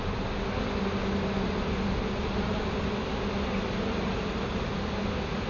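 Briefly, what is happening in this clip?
Large honey bee swarm humming steadily: the massed drone of many bees' wings around the clustered swarm, with one low, constant pitch.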